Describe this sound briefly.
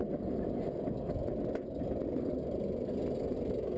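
Wind rushing over the microphone of a camera riding a moving roller coaster, with the rumble of the coaster's wheels on the steel track underneath.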